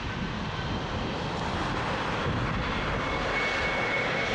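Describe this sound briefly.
Jet engines of a Boeing 777 freighter at departure power passing by, the engine tone gliding down in pitch as it goes past, under a steady loud rush.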